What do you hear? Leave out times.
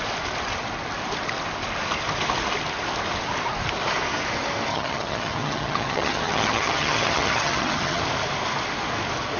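Shallow seawater washing against a rocky shoreline: a steady rushing noise.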